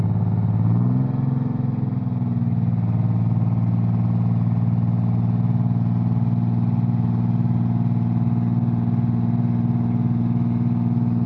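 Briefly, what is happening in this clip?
A bus engine idling steadily.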